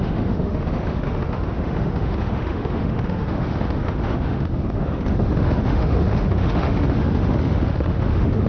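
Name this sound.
wind noise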